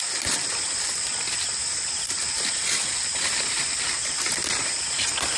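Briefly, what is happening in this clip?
Insects chirring steadily in the background, with scattered faint clicks and knocks.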